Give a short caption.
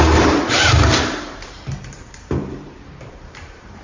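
Cordless drill-driver running in short bursts as it backs screws out of a skirting board.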